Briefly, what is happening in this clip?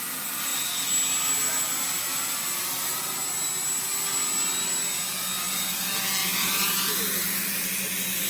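Homemade tricopter's electric motors and propellers whirring in flight, growing steadily louder as it comes in low and close.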